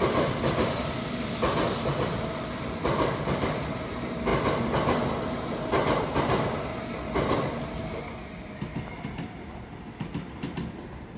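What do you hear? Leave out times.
N700-series Shinkansen bullet train pulling out past the platform.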